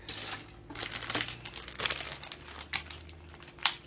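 Clear plastic bags crinkling as plastic model-kit runners are handled, with irregular crackles and a few sharper clicks of the plastic.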